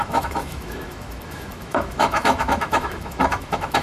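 A coin scratching the coating off a scratch-off lottery ticket in quick, rapid strokes: a short run of scrapes, a pause of about a second, then a longer run.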